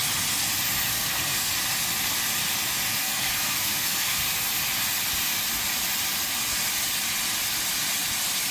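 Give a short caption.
GWR small prairie tank locomotive 5541 standing with its safety valves blowing off: a loud, steady hiss of escaping steam.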